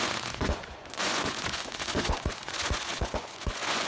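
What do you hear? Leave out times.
Brothers High Faultin' 500-gram firework cake firing: a run of sharp shots and bursting breaks.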